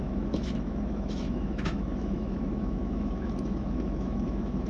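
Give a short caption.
Scattered light clicks and knocks of a spoon against a ceramic bowl and a knife on a plastic cutting board as soft boiled offal is handled and sliced, over a steady low kitchen hum.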